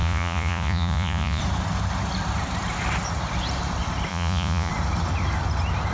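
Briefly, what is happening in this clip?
Outdoor garden ambience: a steady low wind rumble on the microphone, with many short bird chirps scattered throughout.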